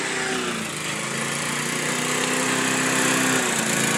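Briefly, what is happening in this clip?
Corded electric leaf blower running.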